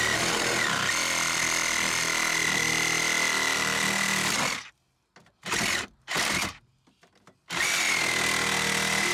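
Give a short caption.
DeWalt brushless cordless reciprocating saw cutting into a car dashboard, its motor whining under load. It runs in bursts.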